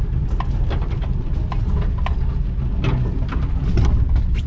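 Pickup truck driving slowly, heard from inside the cab: a steady low engine and road rumble with many scattered, irregular sharp clicks and ticks.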